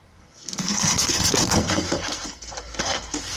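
Domestic pigeons stirring in the loft: a burst of rustling, scuffling noise starts about half a second in and then dies down.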